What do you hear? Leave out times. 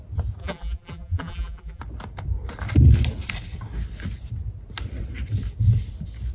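Sheet of origami paper being folded and creased by hand.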